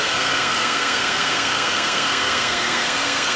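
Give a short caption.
Pneumatic air hammer rattling continuously, driving an injector removal tool against a diesel injector clamped in a vise. It runs in bursts.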